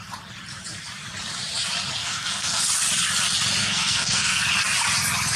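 Leaves rustling: a steady hiss that grows louder over the first three seconds and then holds, with a few faint ticks.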